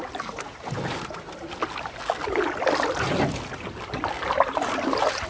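Water trickling and gurgling irregularly.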